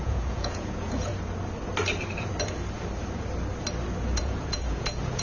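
Metal spoon stirring a thick, chunky mixture in a glass bowl, clinking sharply against the glass about a dozen times at irregular intervals, over a steady low hum.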